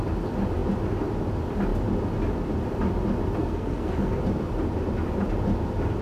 Sound effects > Objects / House appliances
Quite a long (and very easy to loop) recording of a tumble drier going through multiple short cycles then one big long cycle Window was open and it was raining when this was recorded so you may hear some slight sounds of rain but it's hard to notice Recorded with a 1st Generation DJI Mic and Processed with ocenAudio
bathroom, clothes, clothing, drier, dryer, laundromat, laundry, machine, rumbling, tumble, wash, washer, washing, washing-machine